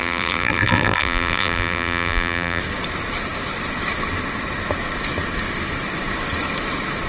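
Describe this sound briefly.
Steady rush of whitewater from a river rapid.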